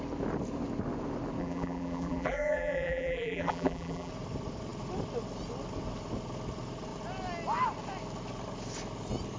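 Steady low hum of a small boat's outboard motor. Over it, a person gives a long drawn-out call, falling in pitch, about two and a half seconds in, and a shorter call follows near eight seconds.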